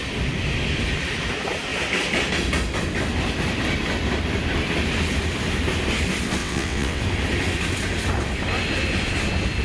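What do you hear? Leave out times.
Covered hopper cars of a BNSF freight train rolling past close by: a steady, loud rumble of steel wheels on the rails with rapid clicking over the rail joints.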